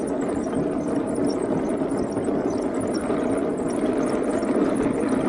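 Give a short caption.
Homebuilt wooden tank driving, its two NPC Black Max electric drive motors and wooden tracks running with a steady mechanical hum and rattle that grows louder.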